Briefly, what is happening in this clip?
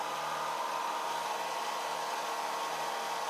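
Variable-speed benchtop drill press running free with no load, a steady motor and belt-drive whir with a constant hum.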